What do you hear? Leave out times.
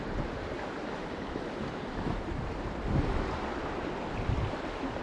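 Fast-flowing river rapids rushing steadily over rocks.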